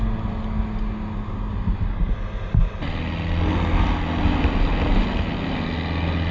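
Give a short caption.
Steady low rumble of vehicle engines from the road below, with the pitch of one rising and falling as it pulls away, under scattered clicks and rustles of climbing rope and gear.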